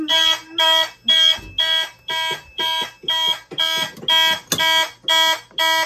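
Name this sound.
fire alarm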